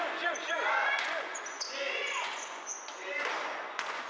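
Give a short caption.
A basketball being bounced and players' sneakers squeaking on a hardwood gym floor, with players' voices, all echoing in a large hall.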